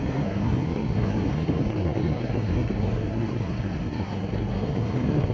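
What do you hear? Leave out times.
Steady rush of a moving vehicle, mostly wind noise with a low rumble underneath, cutting in abruptly.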